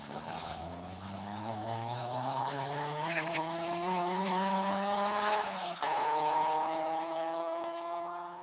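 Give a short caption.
Rally car engine at full throttle on a special stage, its note climbing steadily as the car accelerates.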